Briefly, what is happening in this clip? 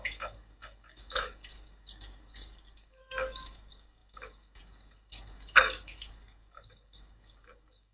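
Breaded chicken pieces frying in hot oil in a pan.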